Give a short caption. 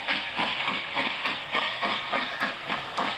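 Lionel Pere Marquette Berkshire O gauge model steam locomotive running, its onboard RailSounds playing a steady, rhythmic steam chuff with hiss in time with the drivers.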